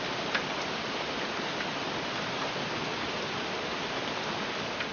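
Steady rain falling, an even hiss with a few louder single drops.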